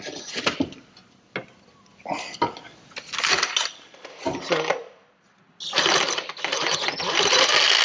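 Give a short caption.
Cordless power tools cutting a plastic starboard (HDPE) plate: several short bursts.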